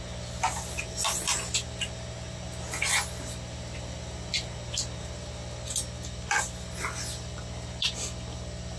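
Chopsticks and spoons clicking and clinking against metal bowls and pans, about ten scattered light taps with the sharpest a little after two-thirds of the way in, over a steady low hum.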